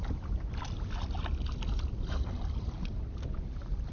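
Wind rumbling on the microphone, with choppy lake water lapping and splashing against the side of a fishing boat.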